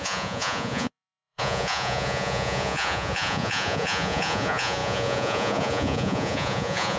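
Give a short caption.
JCB tracked excavator's diesel engine running steadily while its demolition grab works through brick and concrete rubble.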